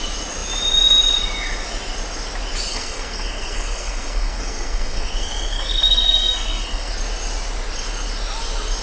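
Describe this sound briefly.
Rainforest birds calling over a steady hiss of insects.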